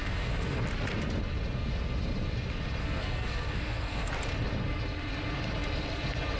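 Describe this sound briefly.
Steady rush of wind buffeting a bike-mounted action camera's microphone, mixed with tyre noise on the path while riding, with a few faint brief ticks.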